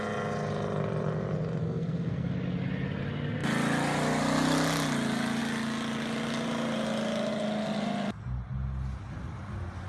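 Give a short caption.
V8 cars accelerating past one after another.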